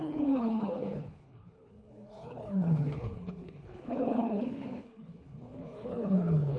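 Elephant calling: about five loud calls in a row, each about a second long and falling in pitch, with short pauses between them.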